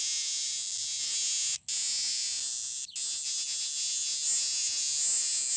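A cicada held between the fingers gives its loud, harsh, high-pitched distress buzz. The steady buzz breaks off briefly twice, about one and a half and two and a half seconds in.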